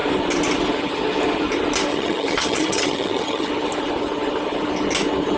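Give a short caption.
Sharp taps and clicks of a paper tape roll and a pencil being handled and set down on a plywood drawing board, about six in all, over a steady background noise.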